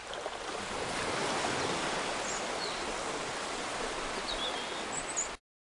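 Steady rushing noise like wind, with a few faint, short, high chirps. It cuts off abruptly near the end.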